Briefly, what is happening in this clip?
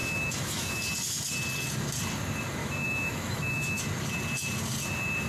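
A vehicle's reversing alarm beeping at an even pace over the low, steady rumble of a running engine.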